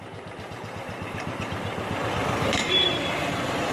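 Motor vehicle passing on a road, its engine and road noise growing steadily louder, with a sharp click a little before three seconds in.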